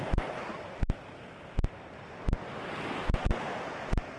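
Waves washing onto a sandy beach: a loud, steady rush that swells about three seconds in. It is broken by brief dropouts in the sound about twice a second.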